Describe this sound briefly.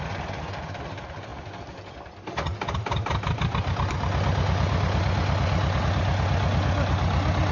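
Two-cylinder air-cooled diesel of a T-16 self-propelled chassis running steadily with a fast, even chugging beat.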